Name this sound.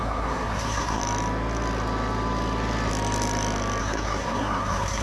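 tractor engine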